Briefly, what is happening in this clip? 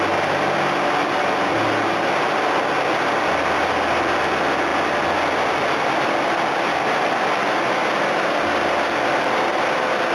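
Engine and suction pump of a tin-mining suction boat running steadily at high volume, a dense, unbroken mechanical drone with a few fixed tones in it.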